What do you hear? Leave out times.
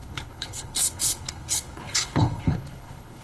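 Aerosol spray-paint can sprayed against a wall in a string of short hissing bursts.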